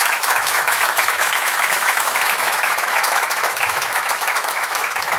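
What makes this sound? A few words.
applause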